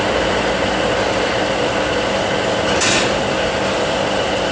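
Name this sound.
road traffic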